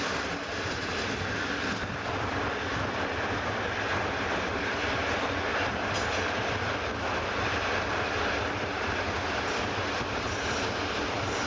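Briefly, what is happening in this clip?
Passenger train coach running at speed: a steady, loud rumble of wheels and running gear on the rails, heard from the coach's window.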